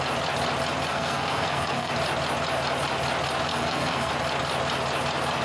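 1953 Ford Golden Jubilee tractor's four-cylinder engine idling steadily, with an even, regular beat.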